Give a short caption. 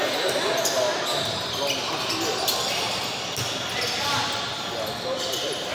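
Basketball game play in a large gym: a ball bouncing on the hardwood court, sneakers squeaking, and players and onlookers calling out.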